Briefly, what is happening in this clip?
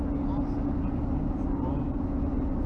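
Steady drone of a car cruising on an open two-lane highway, heard from inside the cabin: tyre and engine noise with a constant low hum.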